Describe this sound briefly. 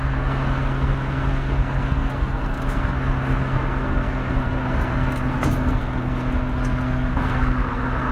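Mazda RX-8's naturally aspirated two-rotor Renesis rotary engine running through its muffler under load while driving.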